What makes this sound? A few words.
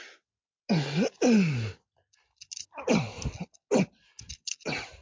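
breathing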